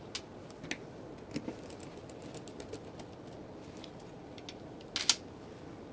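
Scattered light clicks and taps of tiny screws and a precision screwdriver being handled and set on a smartphone's frame, with a sharper double click about five seconds in.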